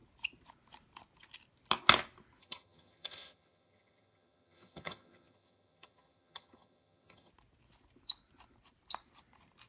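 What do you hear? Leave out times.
Small screwdriver unscrewing the screws from the plastic housing of a cordless soldering iron.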